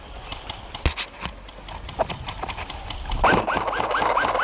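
Airsoft electric rifle firing: a few sharp single cracks about a second in, then a loud full-auto burst at about seven shots a second over the last second and a half.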